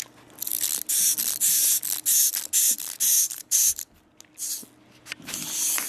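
Crinkly plastic candy wrapper handled close to the microphone, rustling in about half a dozen short hissy bursts.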